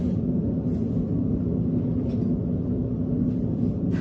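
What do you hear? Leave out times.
Steady low roar of a blacksmith's forge running.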